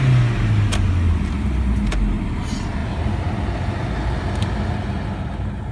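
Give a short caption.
Volkswagen Passat B5 engine: a low rumble.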